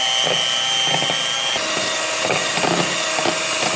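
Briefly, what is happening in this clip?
Electric hand mixer running with its beaters in soft butter, a steady motor whine with scattered clicks of the beaters in the bowl.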